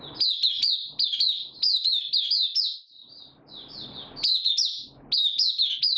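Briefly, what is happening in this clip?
Caged white-eye singing without pause.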